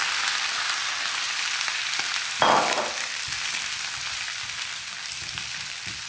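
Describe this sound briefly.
Seared pork belly pieces dropped into a hot wok and sizzling in the rendered pork fat.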